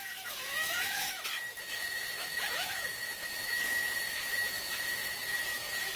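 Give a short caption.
A 6 kW air-cooled CNC router spindle running with a steady high whine over a hiss as its bit cuts a block of EPS foam, with faint wavering tones as the cut shifts.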